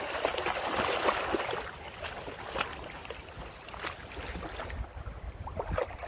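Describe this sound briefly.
A dog wading and pawing through shallow creek water.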